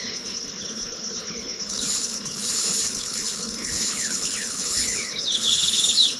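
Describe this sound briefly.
Insects shrilling steadily in riverside vegetation.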